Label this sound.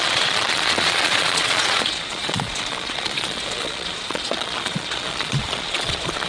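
rain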